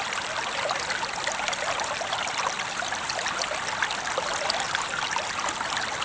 A small stream in the forest of Sauclières. This is a very quiet place.